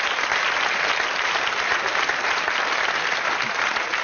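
Studio audience applauding, a steady, dense clapping that holds evenly throughout.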